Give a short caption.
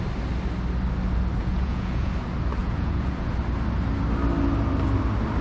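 Road traffic passing steadily, a continuous rumble.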